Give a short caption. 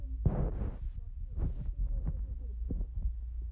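Handling and walking noise on a phone microphone carried down a store aisle: a steady low rumble with irregular knocks and rustles.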